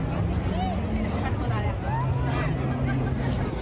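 Chatter of a busy crowd of people milling in an open square, many voices at once, with a low steady drone under it that shifts pitch now and then.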